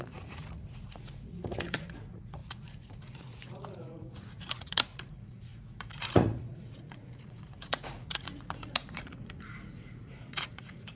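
Handling of a fold-out DVD box set: a string of plastic clicks and taps and paper rustles from the disc trays and booklet. A heavier thump comes a little past the middle, all over a low steady hum.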